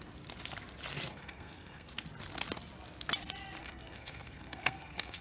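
A nylon cast net being shaken and pulled over dry leaves and dirt, with freshly caught fish flapping in it: irregular rustling and crackling broken by many sharp slaps and taps.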